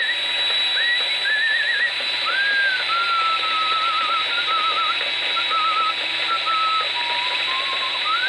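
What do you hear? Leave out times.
A generic Chicago Electric rotary tool running at high speed with a steady high whine while it bores out a hole in a rubber stopper turning on a lathe. Over it, someone whistles a wandering, warbling tune.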